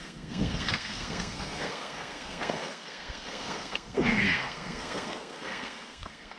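Skis scraping and sliding through soft spring snow on a steep descent, with wind rushing over the microphone. The scraping swells louder about half a second in and again around halfway through.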